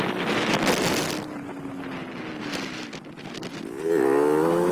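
Wind buffeting the microphone, with an auto-rickshaw engine passing close by, its pitch falling as it moves away.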